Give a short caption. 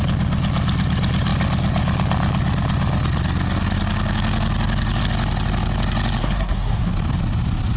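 North American Harvard's nine-cylinder Pratt & Whitney R-1340 Wasp radial engine running at taxi power with the propeller turning.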